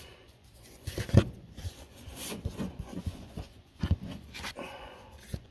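Trading cards being handled: the cards are sorted in the hands and set down on a tabletop, giving soft rustles and a series of light taps and knocks, the loudest about one and a half seconds in.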